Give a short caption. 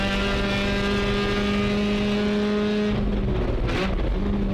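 Race car engine heard from inside the cockpit under hard acceleration, its pitch climbing steadily through each gear.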